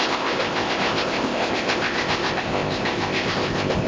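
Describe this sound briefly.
Freight cars of a Canadian National train rolling past close by, with a loud, steady clatter of steel wheels and repeated clacks as the wheels cross the CSX diamond crossing.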